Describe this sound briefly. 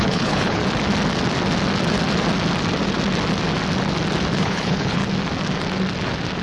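Light single-engine propeller airplane on final approach: a steady engine and propeller drone with a low hum, mixed with rushing wind.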